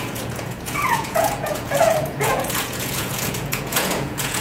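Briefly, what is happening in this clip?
Puppies whimpering.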